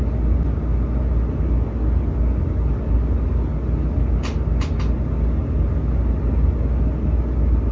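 Air conditioner running with a steady low hum, with two faint clicks about four and a half and five seconds in.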